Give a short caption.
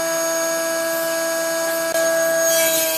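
Table saw running with a steady high motor whine, making two short cuts through wood, its pitch dipping slightly under each cut.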